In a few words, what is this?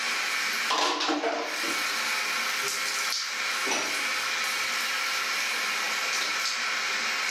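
shower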